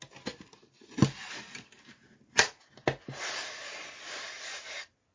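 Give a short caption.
Intermittent handling noise: sharp knocks and clicks with stretches of rubbing and scraping, as plastic action figures and a small wooden box are handled.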